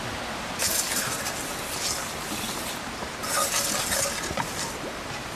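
Steady rush of running river water, overlaid by two short spells of crackling and scraping and a single sharp click about four and a half seconds in.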